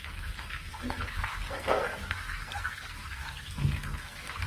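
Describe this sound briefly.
Water running and lapping in a small bathtub around a person lying in it.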